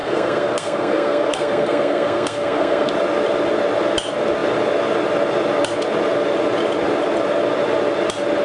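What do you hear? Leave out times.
Blacksmith's hand hammer striking red-hot steel on an anvil.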